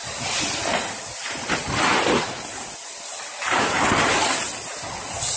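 Large plastic (PE) tarpaulin sheets crinkling and rustling as they are hauled and lifted along the welding table, in several swelling surges over a steady high hiss.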